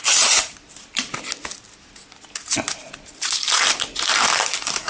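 Panini sticker packet being torn open and the stickers pulled out: short bursts of paper tearing and crinkling, a short one at the start and a longer one about three and a half seconds in.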